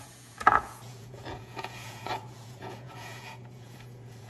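Chef's knives chopping and scraping sun-dried tomatoes on a plastic cutting board: irregular taps and rubbing scrapes, the loudest a sharp clack a little under a second in.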